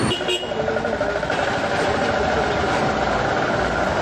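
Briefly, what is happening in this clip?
Street traffic noise: vehicle engines running, with horn toots.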